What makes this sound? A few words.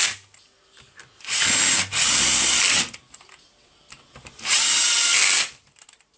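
cordless drill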